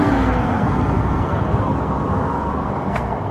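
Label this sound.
traffic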